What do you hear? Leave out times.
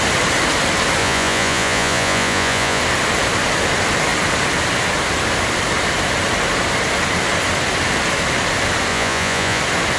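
Heavy rain pouring down in a steady, dense hiss, with no breaks or thunderclaps.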